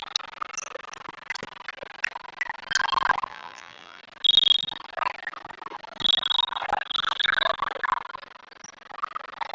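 Volleyball gym ambience: low chatter of players and spectators, with two short high-pitched chirps about four and six seconds in.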